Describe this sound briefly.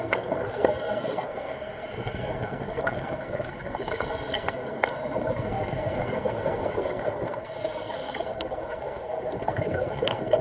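Underwater sound inside an action camera's waterproof housing: a steady muffled hum.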